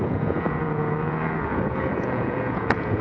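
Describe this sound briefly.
Snowmobile engine running hard while ploughing through deep powder, its pitch rising and falling over and over as the throttle is worked.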